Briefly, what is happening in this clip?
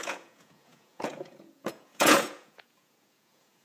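Several short bursts of rattling and rustling handling noise close to the microphone.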